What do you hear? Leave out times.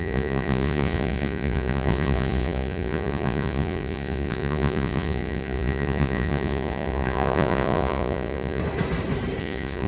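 Empty freight tank cars rolling past close by, their wheels clicking over rail joints in an ongoing rumble. A steady ringing tone runs through it, and the noise swells a few times as cars go by.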